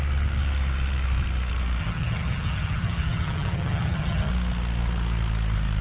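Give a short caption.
Mahindra Arjun 555 tractor's four-cylinder diesel engine running steadily under load as it pulls a fully loaded trolley up a dirt slope.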